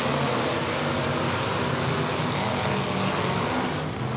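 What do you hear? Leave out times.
Engines of several full-size race cars on a dirt figure-8 track, revving up and falling back again and again as the cars accelerate and lift, with a loud, continuous din of engines and tyres.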